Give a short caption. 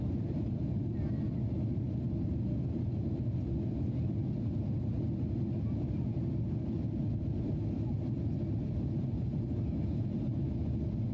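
Steady, loud cabin noise of a Boeing 767-400ER airliner in flight: a low, even roar of the engines and rushing air, heard from a passenger window seat.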